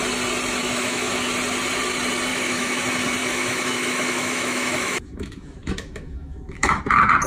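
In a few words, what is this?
blender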